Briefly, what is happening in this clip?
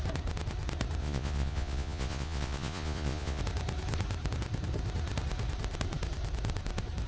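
Wind buffeting the microphone on the open deck of a moving trawler: a loud, steady low rumble with constant crackle.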